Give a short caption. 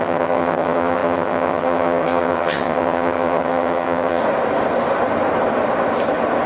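Old horizontal milling machine running, its spindle driving a boring bar that bores out a hole in a lathe drive mount: a steady, dense mechanical running noise with a few light clicks.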